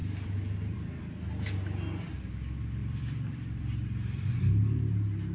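A motor vehicle engine running nearby: a steady low hum that grows louder about four and a half seconds in.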